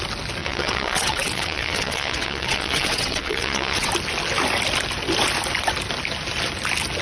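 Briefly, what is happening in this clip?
Heavy rain falling and splashing onto standing floodwater.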